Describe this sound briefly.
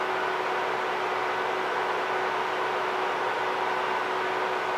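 Steady whirring hiss with a faint constant hum, fan-like and unchanging throughout.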